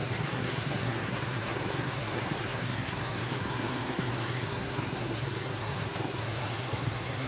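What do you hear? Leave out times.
Small motorcycle engine pulling a tuk-tuk, running steadily through flood water, over a steady wash of water and road noise.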